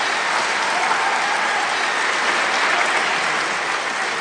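Audience applauding, a dense steady clapping that sets in just before and carries on throughout.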